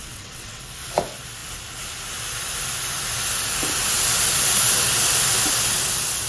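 Milk tea in a steel pot coming to the boil, a hiss of bubbling that swells louder over several seconds as the foam rises, then fades near the end. One brief click sounds about one and a half seconds in.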